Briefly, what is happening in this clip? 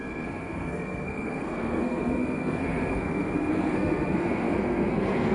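Moscow metro train running in the station, growing steadily louder.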